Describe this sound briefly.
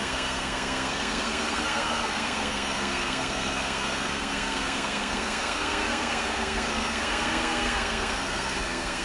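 Kawasaki JS550 stand-up jet ski's two-stroke twin engine running under way, its pitch rising and falling again and again as the throttle changes, over the rush of water spray.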